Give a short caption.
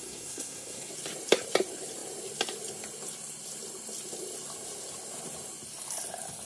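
Kitchen faucet running into a porcelain sink while a sponge, gloves and a cloth are rinsed and wrung under the stream. There is a steady splashing hiss.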